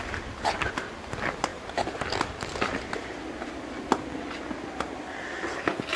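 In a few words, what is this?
footsteps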